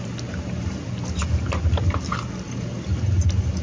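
Handheld microphone being handled, giving a low rumble with scattered small clicks and knocks, most of them clustered in the middle and later part.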